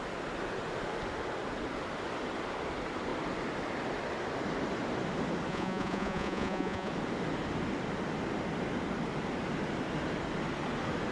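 Ocean surf washing onto a sandy beach: a steady rush of waves that swells a little about four and a half seconds in.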